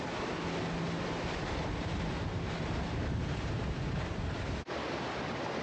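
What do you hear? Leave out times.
Motorboat running at speed: a steady low engine hum under the rush of churning water and wind buffeting the microphone.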